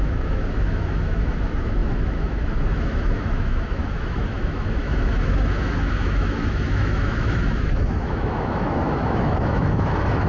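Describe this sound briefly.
Vehicle road noise.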